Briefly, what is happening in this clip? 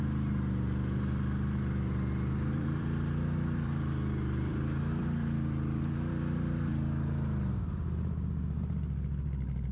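ATV engine revving.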